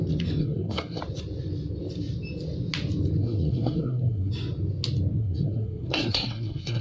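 A few light, scattered taps and clicks as red chillies are dropped one at a time into a stone mortar of chopped shallots and garlic, with a small cluster near the end, over a steady low background hum.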